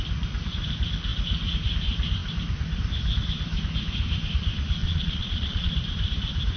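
Insects trilling steadily in high, slightly pulsing tones, over a low rumble.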